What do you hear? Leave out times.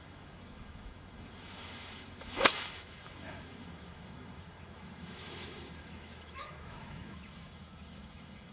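Three golf shots with an iron club, each a sharp click of the clubface striking the ball.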